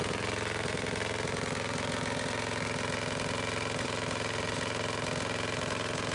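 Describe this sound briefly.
Caterpillar D8 bulldozer's two-cylinder petrol pony motor being hand-cranked with a few uneven turns.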